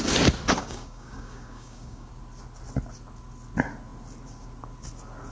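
A faint breath just after the start, swelling for about half a second, then a few faint isolated clicks.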